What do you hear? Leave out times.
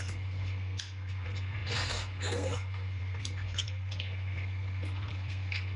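Close-up eating sounds of bone marrow: many small wet mouth clicks and smacks.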